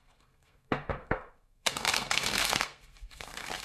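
A deck of tarot cards being shuffled by hand: a few short quick shuffle strokes about a second in, then a longer continuous run of shuffling lasting about a second that tapers off.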